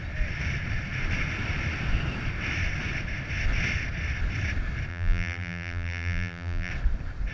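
Fishing reel buzzing in uneven surges as line is pulled off it, the surges breaking into quick pulses near the end, with wind rumbling on the microphone.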